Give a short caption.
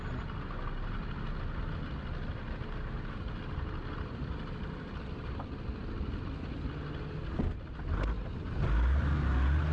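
Off-road 4x4 engine running as the vehicle drives along a rutted mud track, with tyre and body noise and a few sharp knocks.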